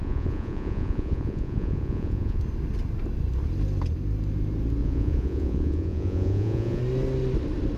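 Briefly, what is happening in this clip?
Supercharged four-cylinder engine of a 2005 Mini Cooper S (R53), fitted with an Alta intake, Alta cat-back exhaust and a 17% reduction supercharger pulley, driving under way over heavy wind and road noise. Its pitch rises, drops and rises again, as with a gear change under acceleration.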